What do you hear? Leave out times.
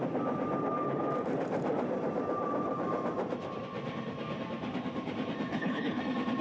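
Narrow-gauge 4-4-0 tank steam locomotive 'Isibutu' working a mixed train.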